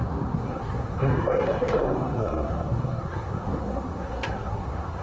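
Distant freight train of covered hoppers rolling across a long bridge: a steady low rumble with a faint high tone and a few short clanks, the loudest cluster a little over half a second in.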